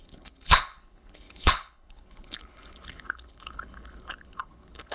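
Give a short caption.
Bubble gum chewed close to the microphone, a steady run of small wet smacking clicks, broken by loud sharp gum pops in clusters.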